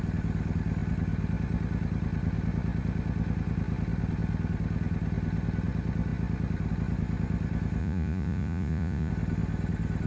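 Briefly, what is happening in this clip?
Small motorcycle engine idling steadily, with no revving.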